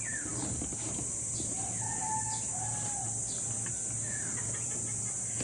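Handfuls of damp decomposed leaves and soil dropped into a plastic bin, giving a few dull knocks at the start and another one near the end. Chickens cluck in the background over a steady high hiss.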